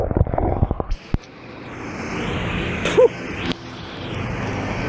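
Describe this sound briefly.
Water rushing and sloshing along a plastic water slide as a rider slides down it, close to the microphone.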